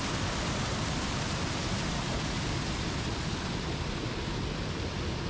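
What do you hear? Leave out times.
A small waterfall, some 10 to 15 feet wide, with water pouring over it in a loud, steady rush, running strong after recent rain.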